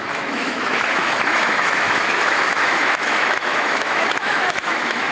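Crowd applauding: a dense, steady clapping.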